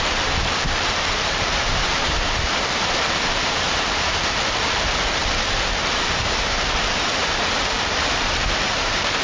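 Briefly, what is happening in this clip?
Water jets of a large illuminated fountain falling into its basin: a steady rushing hiss of splashing water.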